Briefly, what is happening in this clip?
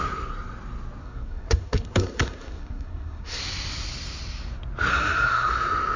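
Sparse sharp clicks and hits, some in quick clusters of three or four.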